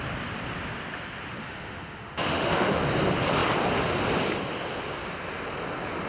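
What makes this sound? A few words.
surf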